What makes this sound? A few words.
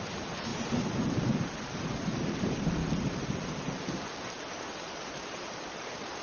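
thunderstorm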